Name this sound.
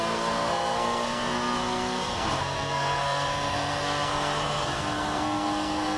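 race car engine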